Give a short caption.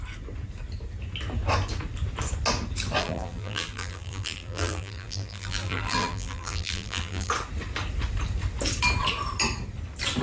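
Metal spoons clinking and scraping against ceramic bowls and a metal tray during a meal: many scattered light clicks, a few ringing briefly, with soft eating sounds between them.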